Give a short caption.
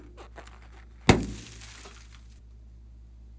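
Hands squeezing a rubber balloon filled with foam beads.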